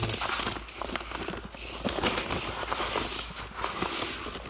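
Granular ammonium nitrate fertilizer pouring from a sack into a plastic spreader hopper: a dense, continuous hissing patter of granules.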